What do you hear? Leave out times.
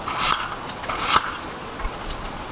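Camp cooking gear and food being handled.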